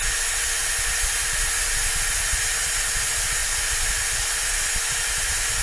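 Ingco 96 Nm 20V cordless impact drill running steadily with no load in first gear, its chuck spinning at about 470 RPM: an even motor whir with a thin, high-pitched whine.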